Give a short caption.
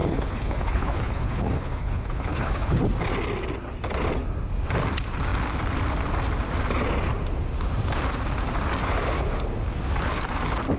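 Mountain bike running fast down a dirt downhill trail: steady wind buffeting on the microphone over a rumble from the tyres, with frequent short knocks and rattles as the bike goes over bumps.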